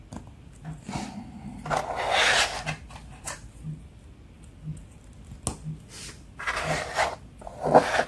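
3D-printed plastic puzzle parts being handled and pushed together by hand: rubbing, scraping and small clicks of plastic on plastic, louder about one and a half seconds in and again near the end.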